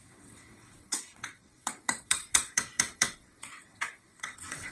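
A spoon knocking against a glass mixing bowl as a thick slime mixture is stirred: a run of sharp clicks, about four a second, starting just over half a second in and thinning out near the end.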